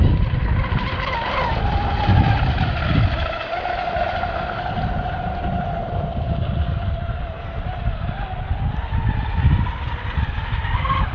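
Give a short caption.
Pro Boat Blackjack 42 RC catamaran running on 8S, its brushless electric motor whining with a pitch that wavers up and down with the throttle.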